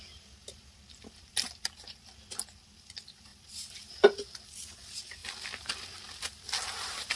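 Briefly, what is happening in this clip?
Soapy sponges squeezed and rubbed in a thick dish soap and baking soda lather.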